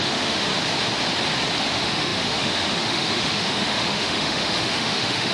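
Niagara River rapids pouring over the brink of Niagara Falls: a loud, steady rush of water with no break.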